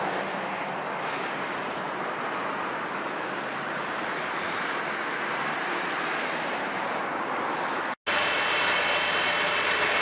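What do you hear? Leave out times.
Steady vehicle engine noise.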